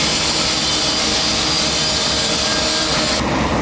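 Power saw cutting into a metal roll-up door, a steady high-pitched grinding whine that stops abruptly near the end.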